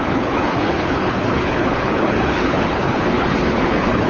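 Steady rushing noise of airliner jet engines, even in level with no rise or fall.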